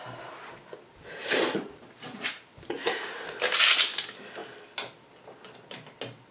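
A loose wooden shelf board being slid onto and set down on black metal L brackets: a series of scrapes and knocks of wood on metal, the loudest about three and a half seconds in, followed by a few sharp clicks.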